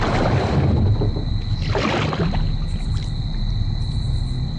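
Kayak paddle strokes swishing through the water, two of them, one at the start and one about two seconds in, then quieter. A steady high-pitched tone sounds behind them throughout.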